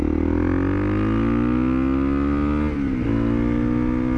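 Motorcycle engine pulling away from a stop in first gear, its revs climbing steadily. About three seconds in the revs drop and break off as the rider lets off the throttle and shifts up, then they climb again in the next gear.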